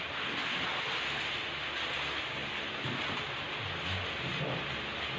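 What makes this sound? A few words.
frying pan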